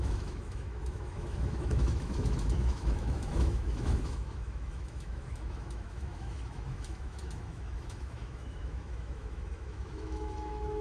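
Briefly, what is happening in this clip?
Steady low rumble of an Amtrak passenger car rolling at speed, heard from inside the coach, with scattered clicks from the wheels over the track.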